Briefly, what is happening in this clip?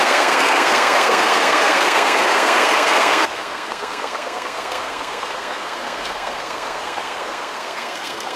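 A shallow, rocky stream running over stones, a steady rush of water.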